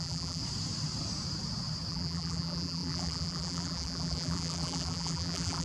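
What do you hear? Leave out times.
Steady high-pitched insect chorus, a single unbroken drone, over a low rumble, with a few faint clicks.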